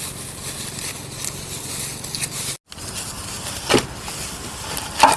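A chef's knife working an onion on a wooden cutting board: faint rustling of plastic gloves and papery onion skin, then a sharp knock about four seconds in and a louder one near the end as the blade hits the board.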